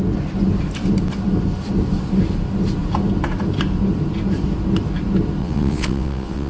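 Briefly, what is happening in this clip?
Steady low rumbling background noise, with faint light clicks scattered through it as thin plastic shims tap against the print head.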